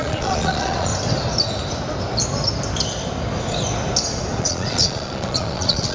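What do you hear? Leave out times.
Live sound of a youth basketball game in a gym: a basketball dribbled on a hardwood court, with the voices of players and spectators echoing in the hall.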